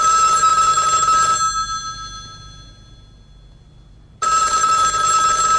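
Telephone bell ringing in two long rings of about two seconds each. The bell rings out and fades away after the first.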